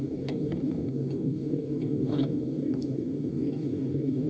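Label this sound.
bottles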